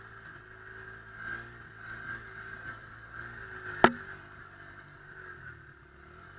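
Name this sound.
dirt bike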